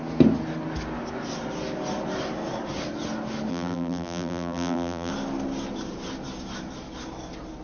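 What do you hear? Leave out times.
Wooden rolling pin rolling back and forth over puff pastry dough on a floured table: a steady rubbing.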